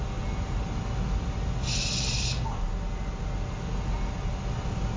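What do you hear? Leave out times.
CNC lathe cutting a groove in the part: a steady machine hum with a faint steady whine.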